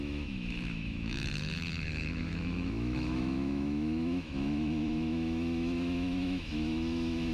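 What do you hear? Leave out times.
Dirt bike engine revving up and dropping back over and over as the rider accelerates, shifts and rolls off.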